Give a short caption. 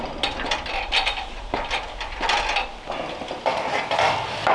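Corrugated steel roofing panel being cut with tin snips: a series of sharp metallic clicks and crunches.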